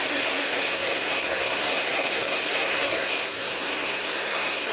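Electric hand mixer running steadily as it whips cream, with a faint high whine over its motor noise.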